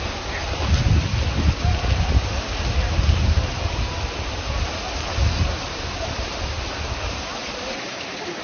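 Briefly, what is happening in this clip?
A thin waterfall splashing down a cliff face, with faint distant voices.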